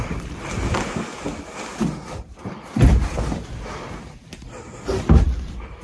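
Fold-out sofa bed being pulled open: the metal frame and mattress unfold with scraping and rustling, and two thumps land about two and a half seconds in and, louder, near the end.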